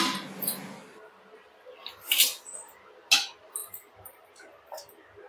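Steel utensils handled while cooked rice is dished out: a short scrape about two seconds in, a sharp clink a second later, then a few faint taps.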